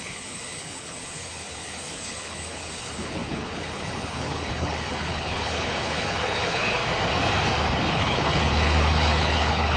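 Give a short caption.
CSX double-stack intermodal freight cars rolling past close by: a steady rumble and clatter of wheels over the rail joints.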